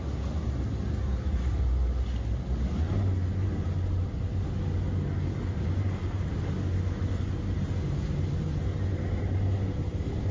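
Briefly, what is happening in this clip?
Speedboat under way.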